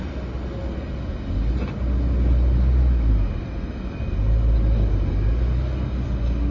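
Diesel engines of a Kobelco SK140 excavator working and a loaded dump truck pulling away up a slope, running with a deep rumble. The rumble swells about a second in, drops briefly a little past halfway, then comes back up.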